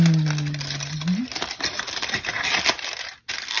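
A drawn-out hummed "mmm" that rises at its end, then aluminium foil crinkling as a foil cover is pulled off a bowl and crumpled.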